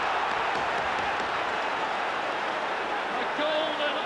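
Large football crowd cheering a goal just scored, a dense, steady wall of noise with no let-up.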